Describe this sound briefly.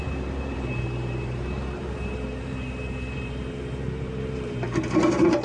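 Mini excavator's diesel engine running steadily with a thin high whine over it as the boom and bucket work.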